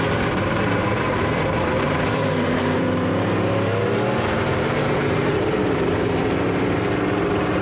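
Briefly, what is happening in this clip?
Engine of a lifted four-wheel-drive ute revving hard through a long burnout, with its tyres spinning on the asphalt.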